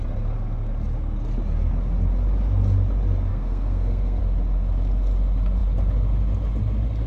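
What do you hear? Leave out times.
Dump truck's diesel engine running at idle.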